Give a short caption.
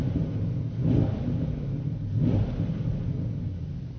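2017 Porsche Panamera Turbo's twin-turbo V8 idling steadily in Park.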